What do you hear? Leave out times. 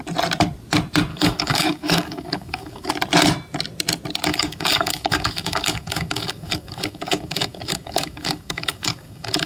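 Irregular clicking and tapping of a small plastic Hexbug BattleBots toy robot being handled, its hard plastic shell and wheels knocking on a tabletop, with a few sharper knocks.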